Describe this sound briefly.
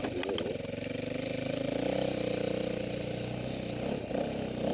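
KTM 450 dirt bike's single-cylinder four-stroke engine being ridden off-road, revving up and down with the throttle.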